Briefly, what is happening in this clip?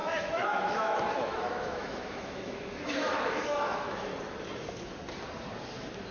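Spectators shouting in a gym during a wrestling bout.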